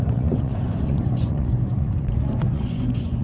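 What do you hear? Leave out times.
Steady low motor hum with a few light clicks.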